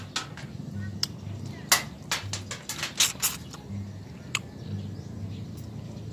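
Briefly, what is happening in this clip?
Close-up mouth sounds of eating a ripe sugar apple: wet lip smacks and sucking clicks as the soft pulp is eaten off the seeds, coming irregularly.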